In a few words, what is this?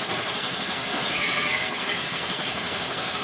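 hiss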